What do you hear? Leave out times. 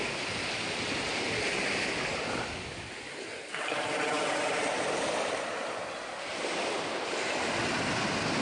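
Small waves breaking and washing up a sandy beach.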